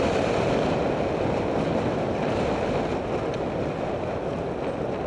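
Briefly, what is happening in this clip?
Wind rushing over an action camera's microphone at speed, with road noise underneath, fading gradually as the speed drops after the descent.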